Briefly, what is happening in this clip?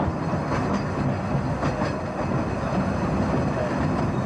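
Open-sided carriage of a 610 mm (2 ft) narrow-gauge railway rolling along the track: a steady rumble with scattered sharp clicks of the wheels over rail joints.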